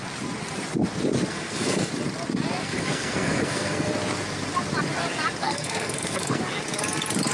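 Small tourist boat under way on a river: engine and water noise with wind buffeting the microphone, and a few loud thumps about a second in.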